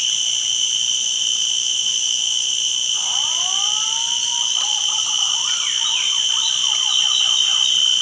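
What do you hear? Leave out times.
Steady, high-pitched buzzing drone of insects.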